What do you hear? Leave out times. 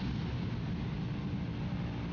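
Airbus A321 jet engines running at low power as the airliner taxis.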